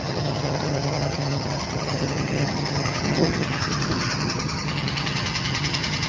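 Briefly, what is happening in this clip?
JCB 3DX backhoe loader's diesel engine idling steadily.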